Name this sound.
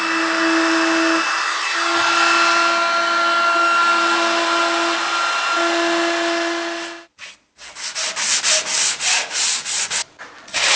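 router, sanding block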